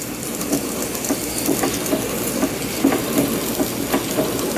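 Märklin 4159 live-steam model engine being turned over by hand at its flywheel to start it: steam hisses and the cylinders give irregular chuffs and clicks as it begins to run.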